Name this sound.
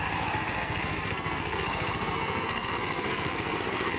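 power tiller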